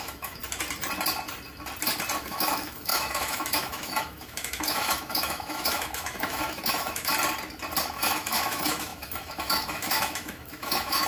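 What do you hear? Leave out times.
Manual chain hoist being worked by hand.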